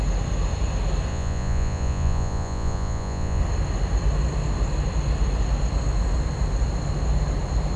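Steady low rumble with a constant high-pitched whine.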